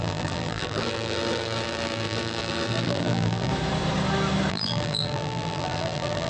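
Concrete hollow block making machine running with a steady hum. For about two seconds its vibration motors buzz loudly as the mix is compacted in the mould, then stop. A couple of short high squeaks come about five seconds in.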